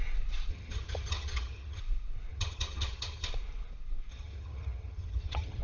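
Paintball markers firing: scattered sharp cracks, with a quick string of about half a dozen shots a little under three seconds in and a single louder crack near the end.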